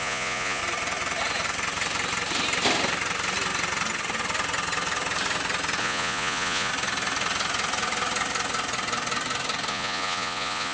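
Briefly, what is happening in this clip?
Engine of a red light-duty cargo truck running steadily with a rapid, even beat as the truck moves slowly past.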